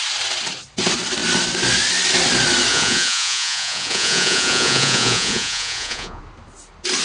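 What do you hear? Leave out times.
A handheld rotary tool with a carving burr running at high speed and grinding into soft wood, a steady whine.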